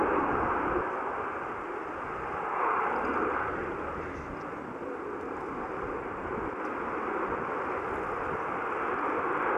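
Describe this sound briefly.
Harrier jump jet's engine running loud and steady as the jet lifts off and climbs away.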